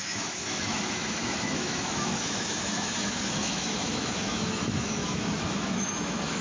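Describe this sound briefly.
Rio Metro subway train pulling into an underground platform, its wheels and running gear making a continuous rumbling rush as the cars pass.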